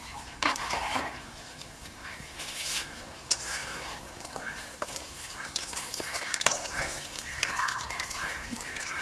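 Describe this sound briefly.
Lentil dumplings (bori) sizzling in oil in an iron karahi.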